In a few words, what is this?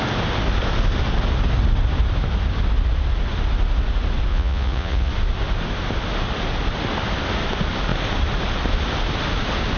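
iceberg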